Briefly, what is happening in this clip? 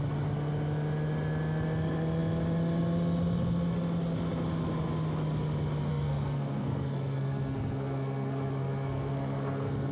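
BMW K1200R's inline-four engine running through its stock exhaust under way.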